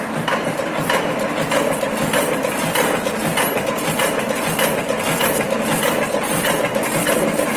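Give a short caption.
Washing-machine damper suspension-rod making machine running.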